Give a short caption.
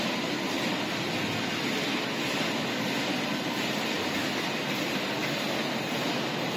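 ERW tube mill line running: a steady, loud mechanical clatter from the strip accumulator and forming-roller stands.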